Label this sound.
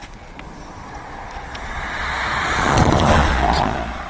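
car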